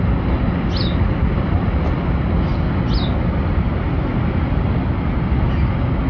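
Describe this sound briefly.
Low steady rumble of the passing bulk carrier Federal Hudson.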